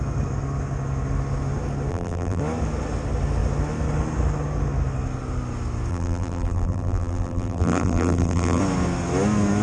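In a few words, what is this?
snowmobile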